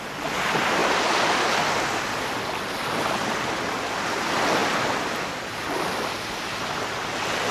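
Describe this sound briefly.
Small surf waves breaking and washing up over a sandy beach.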